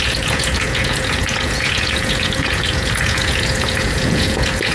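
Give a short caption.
Coconut-battered shrimp deep-frying in hot oil: a steady sizzle with frequent, irregular crackles and pops.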